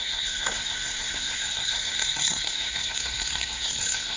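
Homebuilt pulse motor's rotor spinning fast, making a rapid, even ticking with a steady high whine over it. A brighter hissing rattle comes in through the middle.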